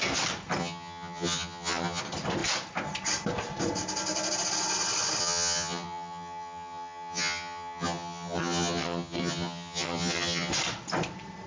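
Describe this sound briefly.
Schneider Ozga SO 960 automatic strapping machine cross-strapping bundles of magazines: a steady motor hum under rapid, irregular clicking and clattering from its strapping cycles.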